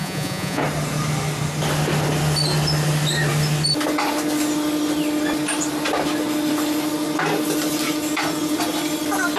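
Light taps and knocks of a wooden board, steel ruler, pencil and compass being handled on a wooden workbench, a few sharp taps spread out with a cluster near the end, over a steady low hum.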